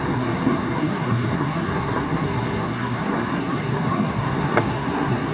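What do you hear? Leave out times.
Water boiling hard in a stainless skillet around chicken franks: a steady bubbling rumble.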